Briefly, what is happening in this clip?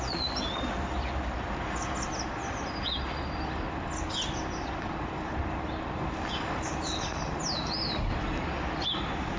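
Small birds chirping, short high notes that slide downward, scattered over a low steady background rumble.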